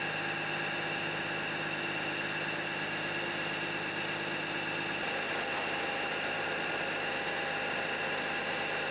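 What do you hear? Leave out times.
Steady humming of trains standing at the station platform, their onboard equipment running with several steady tones.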